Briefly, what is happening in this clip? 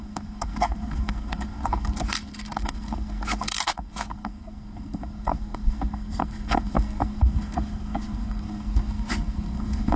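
Sped-up clicks and metallic clinks of a screwdriver, screws and a motor casing being handled as a fan motor's end-plate screws and capacitor are taken off, irregular and quick, over a faint steady hum.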